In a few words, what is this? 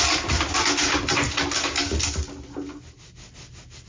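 carpet rake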